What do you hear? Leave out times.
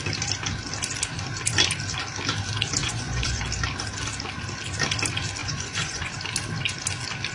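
A cat lapping water from a thin stream running from a bathroom tap: many faint, irregular wet ticks over a soft trickle.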